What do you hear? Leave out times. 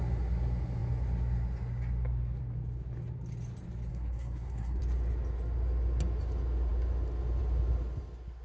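1980s R-22 air-conditioning system running: a steady compressor hum under a loud hiss of refrigerant flowing through the coil, heard up close at the grille.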